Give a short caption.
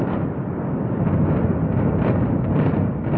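Explosive demolition of a high-rise tower.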